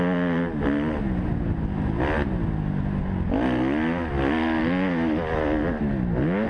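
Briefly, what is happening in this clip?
Motocross bike's engine revving hard and dropping back over and over as the rider accelerates, shifts and backs off for corners, heard close up from a helmet-mounted camera.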